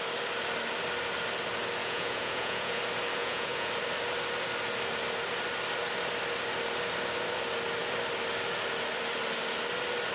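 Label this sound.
tie inserter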